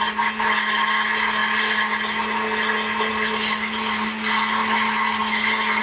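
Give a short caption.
Countertop blender with a few knocks as its lid goes on.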